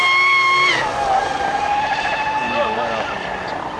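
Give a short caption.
Brushless electric motor and propeller drive of a fast radio-controlled racing catamaran whining at speed.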